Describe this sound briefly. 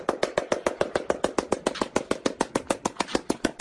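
A dog's wagging tail beating against a concrete floor.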